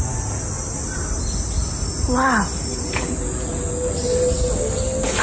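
A steady, high-pitched insect drone that holds unchanged throughout.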